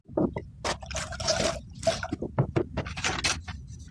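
A string of short, irregular scrapes, rustles and clicks from things being handled at a window, close to the microphone.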